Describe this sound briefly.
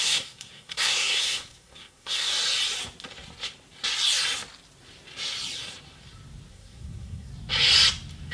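The sharpened blade of a Japanese kitchen knife slicing through a sheet of printer paper again and again as a sharpness test.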